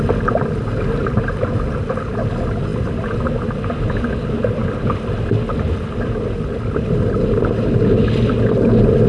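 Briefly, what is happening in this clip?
Water rushing and slapping along the hulls of a Hobie Tandem Island sailing trimaran under way, with wind buffeting the microphone.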